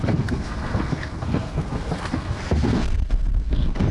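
Wind buffeting the microphone and water lapping against the hull of an inflatable boat, with scattered small knocks from handling a caught crucian carp.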